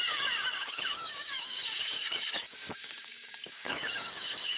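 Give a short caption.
Warrior angle grinder with a 4-inch steel-cutting cut-off wheel slicing through a snowmobile's aluminum tunnel: a very loud, wavering, high-pitched screech of wheel on metal. The sound dips out briefly several times as the wheel is lifted and set back into the cut.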